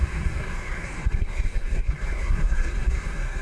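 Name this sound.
outboard motor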